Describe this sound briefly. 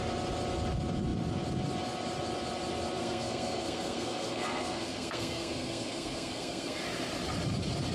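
Nankai 7100-series electric commuter train standing at a station platform.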